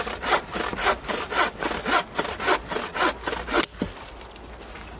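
Hand bow saw (a 22-inch model) cutting through a branch, its blade rasping back and forth in even strokes about two a second. The strokes stop near the end with a sharp crack, leaving it quiet.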